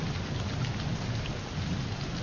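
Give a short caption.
Recorded background rain: a soft, steady hiss of rainfall with faint scattered drops.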